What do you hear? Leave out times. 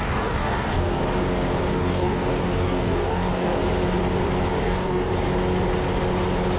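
Tractor engine running steadily under work.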